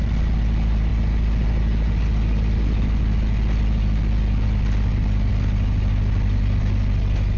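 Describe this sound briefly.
Steady low engine drone and road noise heard from inside a moving vehicle's cabin.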